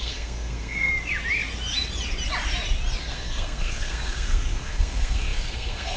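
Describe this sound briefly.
Birds chirping and singing in a background nature ambience: many short rising and falling calls from several birds, over a steady low hum.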